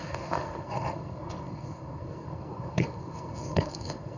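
Two sharp clicks, a little under a second apart, over faint outdoor background noise.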